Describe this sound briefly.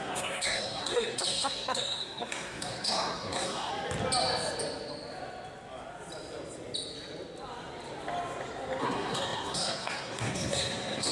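Basketball game in a large, echoing gym: players' voices calling out and a basketball bouncing on the hardwood floor.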